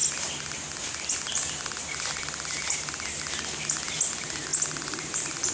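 Backyard ambience: short, high, falling bird chirps every second or so over a faint, rapidly pulsing insect trill and a low steady hum.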